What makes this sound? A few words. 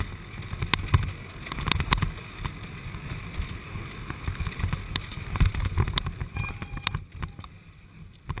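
dirt bike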